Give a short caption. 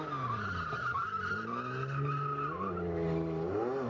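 BMW E30 drift car's engine revving hard, its pitch sweeping up and down again and again, with tyres squealing as the car slides.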